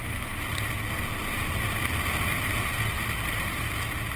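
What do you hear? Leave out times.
Nissan 370Z's 3.7-litre V6 running at speed on a soaked track, heard from a camera mounted outside the car, mixed with the hiss of tyre spray and wind on the microphone.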